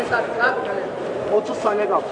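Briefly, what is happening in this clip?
Indistinct men's voices calling out in an arena, over a steady crowd hum.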